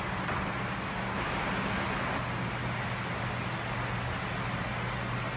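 Steady low machine hum with an even hiss from the shop floor, and one sharp click about half a second in.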